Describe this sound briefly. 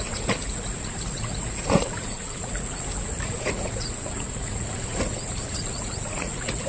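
Shallow pond water trickling and lapping steadily under a constant high-pitched buzz, with scattered faint clicks and taps now and then.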